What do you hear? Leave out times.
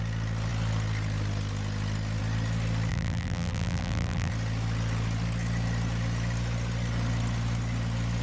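1952 Ferguson TEA 20's petrol four-cylinder engine running steadily under load while the tractor pulls a mounted plough through the soil, its engine speed dipping and recovering slightly a few times.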